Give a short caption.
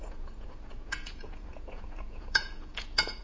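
Close-up chewing of rice, vegetables and bread, with a metal spoon clinking and scraping on a plate.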